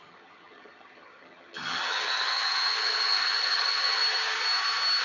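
Makita electric router switched on about one and a half seconds in: the motor spins up with a rising whine, then runs loud and steady at full speed with a high-pitched whine.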